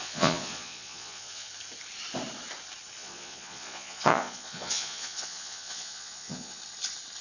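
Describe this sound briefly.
Field mushrooms (Agaricus campestris) sizzling on aluminium foil over heat.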